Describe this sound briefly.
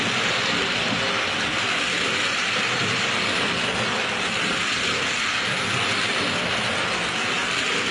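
Toy bullet train running around a plastic oval track: a steady, unbroken mechanical running noise from its motor and wheels.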